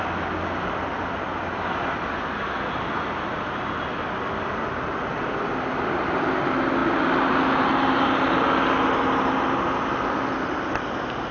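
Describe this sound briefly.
Steady city road traffic, cars and buses running past.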